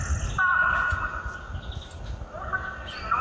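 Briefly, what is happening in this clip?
Fire-brigade van's roof loudspeaker broadcasting a coronavirus warning announcement: an amplified voice in short phrases, tinny and narrow-sounding.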